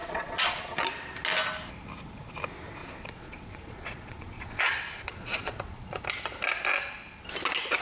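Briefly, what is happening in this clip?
Irregular clinks, clacks and scrapes of a power steering pump and its 3D-printed plastic mounting brackets being unbolted with a hand tool and pulled apart by hand, with a few sharp knocks.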